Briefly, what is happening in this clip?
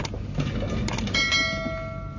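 A few soft taps and scuffs of sneakers on a tiled floor over a steady low hum.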